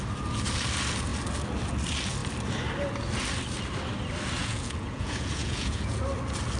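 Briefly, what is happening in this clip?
Dry red clay lumps crumbled by hand, with the loose dirt and grit pouring down in a run of small crackles and crunches. A steady low rumble of wind on the microphone runs underneath.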